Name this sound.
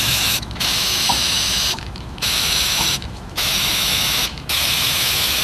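spray paint can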